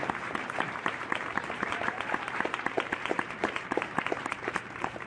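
Audience applauding, many hands clapping, easing off near the end.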